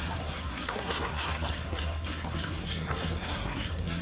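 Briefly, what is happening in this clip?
Small waves lapping and trickling at the shoreline, with many small irregular splashes and a low steady rumble underneath.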